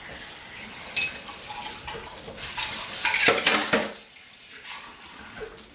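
Kitchen bowl and utensils clattering and scraping as dough is worked, with a sharp clink about a second in and the busiest, loudest handling around two and a half to three and a half seconds in.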